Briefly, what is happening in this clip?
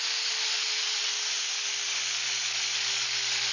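Angle grinder fitted with a tube-sanding belt attachment running, a steady high whine over the hiss of a 400-grit belt sanding a 5/8-inch stainless steel bar.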